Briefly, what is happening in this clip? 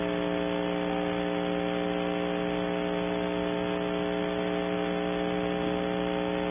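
Steady electrical hum, several level tones over an even hiss, picked up on the nestbox webcam's audio feed. It does not change, and no bird calls are heard.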